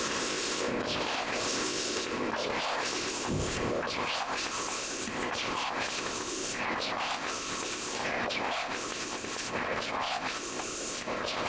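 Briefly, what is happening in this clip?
HM Systems wrap-around and front labelling machine running: conveyor belt and label applicators make a steady mechanical noise as packs pass through.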